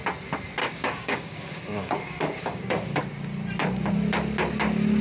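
Knuckle taps on the steel body panels of a 2005 Toyota Kijang Innova, several quick knocks a second in short runs. It is a dealer's check for body filler or earlier repair, with the body said to be still all original metal.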